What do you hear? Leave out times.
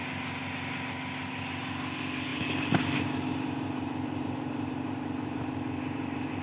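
A steady machine hum with a low drone, broken by a few sharp clicks.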